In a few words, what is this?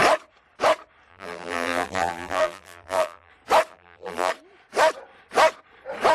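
dog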